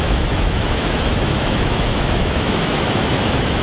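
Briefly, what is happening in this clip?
Floodwater pouring over a dam spillway and churning through the rocky channel below: a steady, loud rush of whitewater, the dam overflowing after heavy rain.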